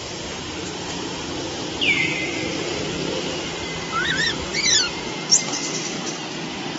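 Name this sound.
animal calls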